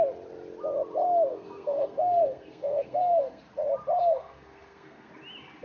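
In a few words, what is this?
dove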